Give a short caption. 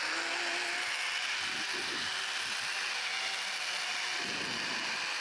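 Zipline trolley pulleys running fast and steadily along the steel cable during a ride.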